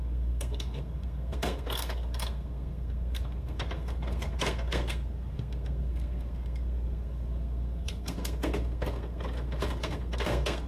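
Irregular metallic clicks and taps of a screwdriver and screws as the graphics card's retaining screws are put back into the PC case's expansion-slot bracket, coming in scattered clusters and thickest near the end.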